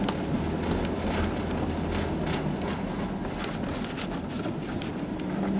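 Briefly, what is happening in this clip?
Engine and tyre noise heard from inside a moving vehicle.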